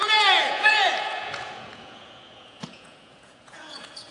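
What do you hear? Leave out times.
Table tennis rally: the celluloid ball clicking off rackets and table at irregular intervals.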